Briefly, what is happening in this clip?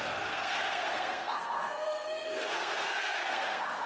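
Football stadium crowd chanting and cheering, rising in three loud swells before settling to a lower din.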